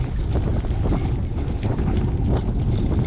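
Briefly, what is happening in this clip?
Wind buffeting the microphone of a camera on a mountain bike riding fast downhill on a dirt road, a loud steady rush, with scattered clicks and rattles from the tyres and bike over the rough ground.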